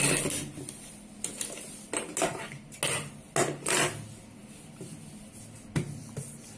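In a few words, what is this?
sewing machine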